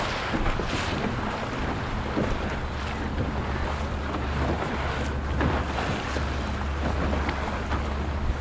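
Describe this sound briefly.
Boat engines running with a steady low hum over the wash of water, with wind on the microphone.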